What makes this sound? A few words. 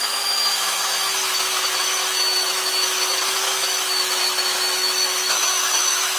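drill press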